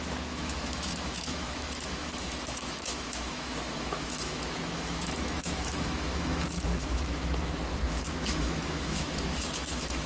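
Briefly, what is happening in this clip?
Kitchen knife peeling and cutting a piece of fresh ginger root by hand: scattered small scrapes and cuts, faint, over a low steady hum.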